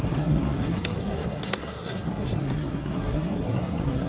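Steady low background rumble, with a few faint clicks about one and a half seconds in.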